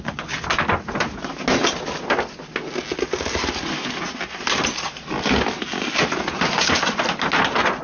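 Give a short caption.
Large paper plan sheets being unfolded and handled, crackling and rustling on and off.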